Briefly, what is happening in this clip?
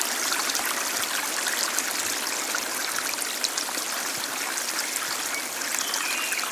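A stream of water flowing steadily: an even, unbroken wash of moving water, mostly high and bright with hardly any low rumble.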